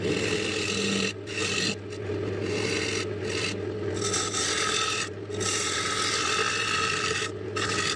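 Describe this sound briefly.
Wood lathe running with a spinning paduk blank while a tool or abrasive works against the wood: a steady scraping noise over the motor's hum, with a few brief breaks.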